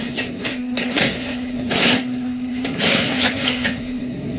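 Creality CR-10 3D printer auto-homing: its stepper motors drive the bed and print head toward the endstops with a steady whine and several short noisy bursts of movement. The whine drops and stops near the end.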